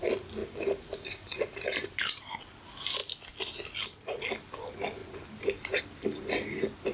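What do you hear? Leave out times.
Close-miked biting and chewing of a soft maple-syrup muffin.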